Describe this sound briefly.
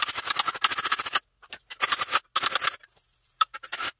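Rapid hammer blows on thin steel sheet held against a dolly in a vise. This is hammer-on-dolly work stretching the panel into a dome, and the blows come in quick runs with short pauses.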